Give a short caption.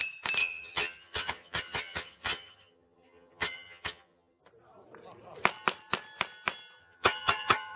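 Cowboy action shooting shoot-off: guns fired in quick strings at steel targets, each hit answered by a bright ringing clang of the steel plate. There are two dense runs of rapid shots.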